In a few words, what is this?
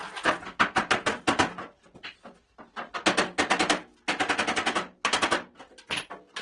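hammer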